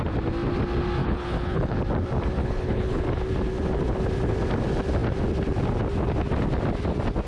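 Small outboard motor running at speed, pushing an open boat across the water, holding a steady pitch. Wind buffets the microphone throughout.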